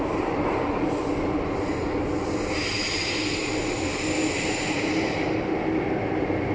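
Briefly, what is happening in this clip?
MTR Island Line M-Train metro car running at speed, heard from inside the carriage: a steady rumble and hum.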